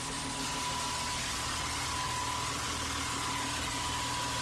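Turbocharged rear engine of a twin-engine Opel Calibra drag car running steadily at idle just after its first start, with a steady high whine over it.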